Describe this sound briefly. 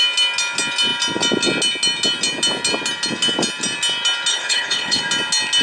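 Railway level-crossing warning bell ringing steadily with fast, even strokes while the crossing is activated for an approaching freight train. Occasional low gusts of noise swell underneath.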